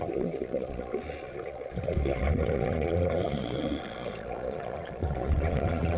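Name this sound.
scuba bubbles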